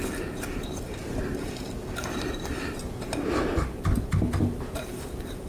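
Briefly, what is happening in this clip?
Buttered graham cracker crumbs being tipped and scraped out of a mixing bowl into a pie dish.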